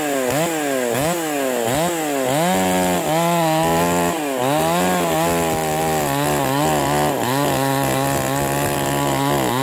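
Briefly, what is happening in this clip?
Two-stroke petrol chainsaw being pull-started: a few short bursts with silence between.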